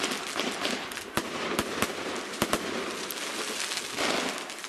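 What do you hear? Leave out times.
Fireworks display: a dense, continuous rapid crackle with many sharp bangs of bursting shells among it, easing off briefly a couple of times.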